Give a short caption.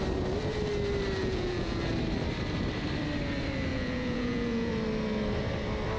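Onboard sound of a Honda CBR1000RR superbike's inline-four engine at track pace.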